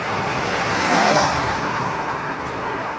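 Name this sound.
dog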